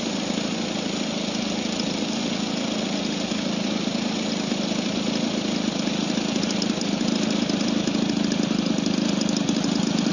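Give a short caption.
Engine of a Great Planes Giant Stik radio-controlled model airplane running steadily.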